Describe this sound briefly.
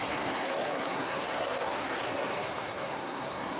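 Model InterCity HST train with its coaches running along the layout's track.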